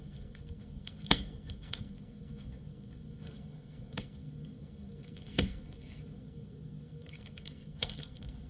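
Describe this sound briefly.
Small, sharp metal clicks and taps from a Colt 1911 pistol as its slide stop is worked back in past the spring-loaded plunger.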